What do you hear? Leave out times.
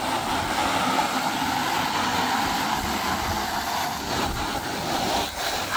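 Garden hose spray nozzle spraying a steady jet of water onto the fabric-covered tail surfaces of a Piper J3 Cub, a continuous hiss with a couple of brief dips as the jet moves.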